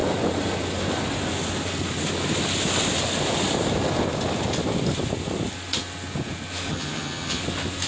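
Wind buffeting the microphone on the deck of a tuna fishing boat at sea, over a steady low hum from the boat's engine and the rush of the sea along the hull.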